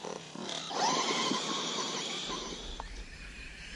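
RC buggy's motor revving up into a high whine about a second in, holding and then slowly easing off, with a sharp click near the three-second mark.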